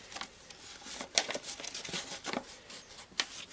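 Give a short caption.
A sheet of paper crinkling and rustling in irregular scratchy bursts as it is pressed over a hole in an engine casing and rubbed to trace the hole's outline.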